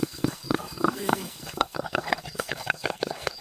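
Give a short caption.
A pig eating up close to the microphone: rapid, irregular chomping and smacking.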